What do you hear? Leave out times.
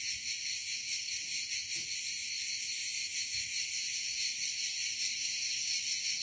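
Dense, steady chorus of crickets, a high, finely pulsing shrill that carries on without a break.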